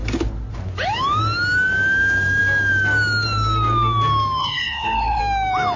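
Police siren: one long wail rises about half a second in and then slowly falls, switching to fast up-and-down yelps near the end.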